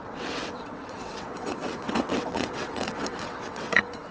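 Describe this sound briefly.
Kitchen knife cutting through the crust of a freshly baked Turkish Ramadan pide on a wooden board, in a run of short sawing strokes with a few sharp clicks.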